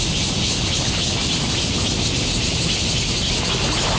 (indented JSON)
{
  "title": "淡水榕堤, Tamsui District, New Taipei City - On the river bank",
  "date": "2015-08-07 18:16:00",
  "description": "Before typhoon, Sound tide, Cicadas cry\nZoom H2n MS+XY",
  "latitude": "25.17",
  "longitude": "121.44",
  "altitude": "7",
  "timezone": "Asia/Taipei"
}